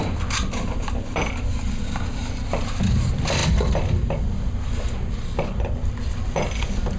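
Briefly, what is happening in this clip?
Cavalier King Charles spaniel puppies at play: scattered light knocks, clatters and scuffles of paws and toys.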